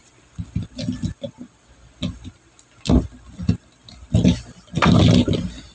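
Scattered clicks and knocks from a Hot Wheels V8 Bomber toy monster truck being handled and set down on a tabletop, with a sharp knock a little past two and a half seconds in and a louder, rougher burst of about half a second near the end.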